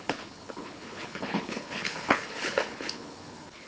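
Shopping being handled and unpacked from a mesh bag: irregular clicks, knocks and rustles of packaging, with the loudest knock right at the start.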